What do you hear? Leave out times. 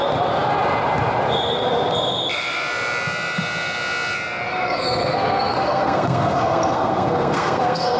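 Basketball game sounds echoing in a large gym: a ball bouncing on the hardwood floor and sneakers squeaking in short high squeals, over indistinct voices of players and onlookers.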